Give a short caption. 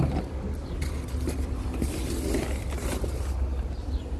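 Diesel truck engine idling with a steady low rumble, building up air pressure after a broken air-line connection was replaced.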